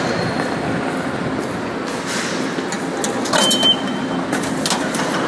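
TTC subway turnstile being pushed through: one sharp metal clack about three seconds in, with a brief high ring, followed by a few lighter clicks as the arm turns. Steady station ambience underneath.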